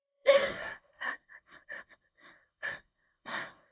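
Children giggling in short breathy laughs: a louder laugh about half a second in, then a string of soft, quick breathy bursts.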